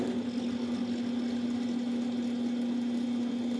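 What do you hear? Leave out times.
Drill press running with its motor humming steadily while a drill bit opens up a quarter-inch hole in a steel disc to 5/16 inch.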